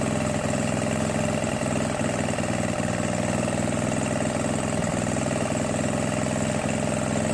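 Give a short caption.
Craftsman 522 snowblower's Tecumseh single-cylinder engine running.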